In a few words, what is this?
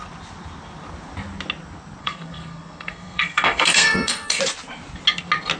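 hand tools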